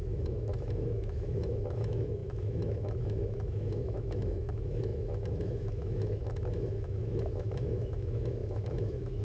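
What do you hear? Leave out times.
Steady low rumble of a road bike rolling on rough pavement, its tyre noise and road vibration picked up by a handlebar-mounted camera, with no change in level.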